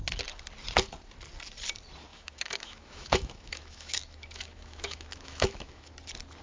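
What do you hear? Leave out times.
Assyrian bow shot in quick succession.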